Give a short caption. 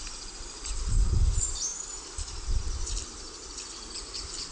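Insects chirring in a steady high-pitched drone.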